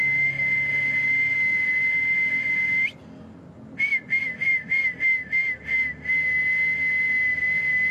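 A high whistled note held very steady for nearly four seconds and broken off with a slight upward flick. After a short gap come about seven quick short whistle blips, around three a second, and then the long steady note again.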